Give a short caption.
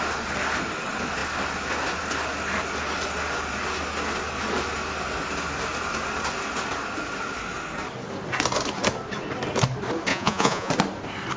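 Electric mixing machine running steadily with a constant whine and hum as its paddle stirs rice in a stainless steel tray.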